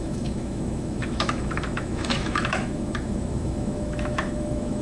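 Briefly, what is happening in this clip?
Computer keyboard being typed on in short bursts of a few keystrokes with pauses between.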